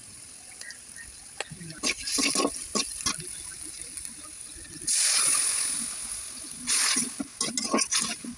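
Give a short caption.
Spatula scraping and stirring sliced onions and green chillies frying in oil in a karai, with scattered knocks against the pan.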